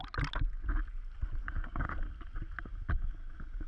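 Splashing as an action camera goes into swimming-pool water, then muffled underwater sound with a low rumble and scattered short clicks and knocks.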